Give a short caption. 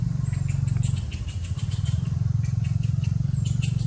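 A steady low mechanical hum, as of a running motor, under two bursts of rapid high clicking mixed with short chirps.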